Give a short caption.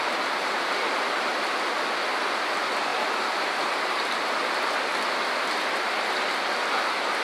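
Heavy rain falling steadily on a city street, a dense, even hiss that does not change.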